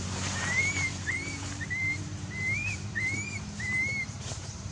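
A series of six short, high, whistle-like animal calls, each rising and then levelling off, about one every two-thirds of a second, over a steady low hum.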